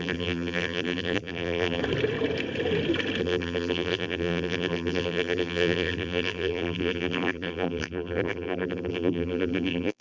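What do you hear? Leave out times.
Steady rushing and gurgling of water picked up by an underwater camera while divers swim over a reef.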